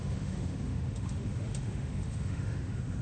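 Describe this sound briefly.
Street traffic: a loud, steady low rumble of passing road vehicles, with a few faint clicks on top.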